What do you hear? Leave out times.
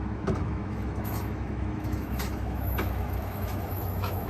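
Steady low engine rumble.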